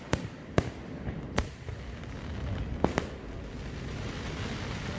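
Fireworks display: about six sharp shell bursts in the first three and a half seconds, with a steady hiss building behind them through the second half.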